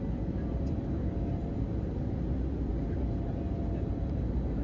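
Steady low roar of an Airbus A321neo's engines and rushing air heard inside the passenger cabin, with a faint steady hum over it.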